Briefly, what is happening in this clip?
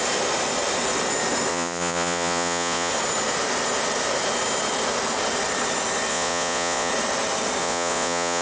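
Army helicopter in flight, heard from inside the cabin: a steady, loud rush of engine and rotor noise with a few steady high whines running through it.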